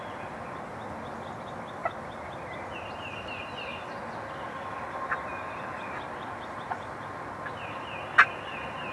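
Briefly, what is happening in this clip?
Wild turkeys calling.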